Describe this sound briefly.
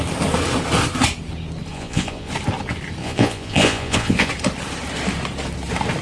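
Plastic parcel wrap crinkling and tearing as it is cut with a box cutter and pulled off a cardboard box, with scattered sharp snaps and clicks.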